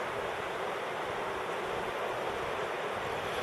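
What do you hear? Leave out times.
Steady, even rushing of fast river water around rocks.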